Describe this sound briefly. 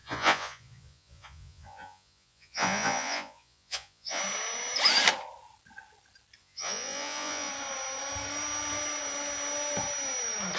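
Cordless drill/driver driving screws in four runs of its motor whine.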